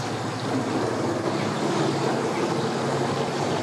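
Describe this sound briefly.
Engine of a tow vehicle running steadily at low speed as it pulls a boat trailer past.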